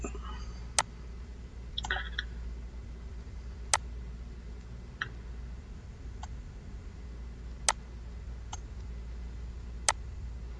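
Computer mouse clicking: single sharp clicks a few seconds apart, four clearer ones and some fainter ones, over a faint low hum.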